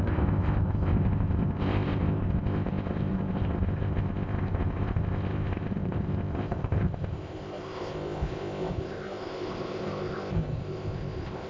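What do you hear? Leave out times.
Drone motors and propellers buzzing steadily, picked up by the camera it carries, with wind noise on the microphone.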